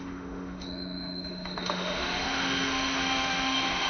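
Cordless power drill/driver spinning a hex bit to drive a screw into a plastic RC-car rear bearing carrier. Its motor whine starts faint about a second in and runs louder and steady from about two seconds in.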